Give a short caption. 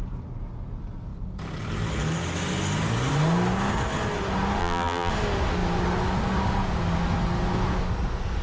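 Volkswagen Amarok 3.0 V6 turbodiesel accelerating hard from a launch with its exhaust cutout closed, the stock-style exhaust note, the engine pitch climbing and dropping back at each gear change. It is first heard from inside the cabin.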